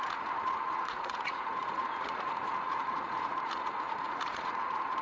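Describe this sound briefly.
Bicycle rolling along a cracked asphalt path: a steady rushing noise with scattered clicks and rattles as it goes over bumps in the surface.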